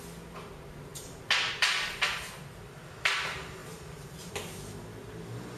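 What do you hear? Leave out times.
Long wooden spear shafts clacking together in sparring, sharp wood-on-wood strikes in quick clusters of two or three with pauses between exchanges.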